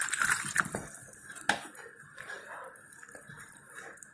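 Milk poured from a glass into a glass bowl of crushed biscuit powder for about a second and a half, then a steel spoon stirring the wet crumbs, with a sharp clink against the glass bowl about one and a half seconds in and light scraping and tapping after it.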